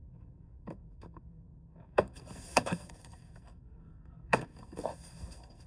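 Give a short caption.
Cutters snipping through plastic packing straps.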